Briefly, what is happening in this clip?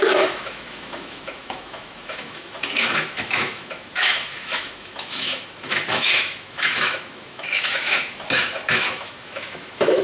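Small trowel scraping and clinking as wet Quickrete mortar is scooped and pressed into holes around a chimney's stove-pipe opening, in irregular strokes with short pauses.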